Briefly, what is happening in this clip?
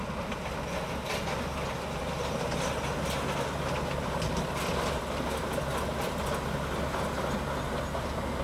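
Komatsu D65P crawler bulldozer's diesel engine running with a dense mechanical clatter.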